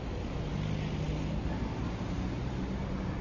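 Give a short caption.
City street traffic.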